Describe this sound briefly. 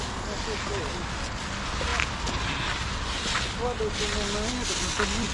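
Outdoor market ambience: faint voices of people talking at a distance over a steady low rumble, with a few light clicks scattered through.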